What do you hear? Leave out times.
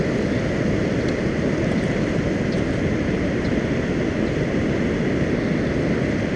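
Steady low rush of fast, turbulent river water churning below a dam, with no distinct events.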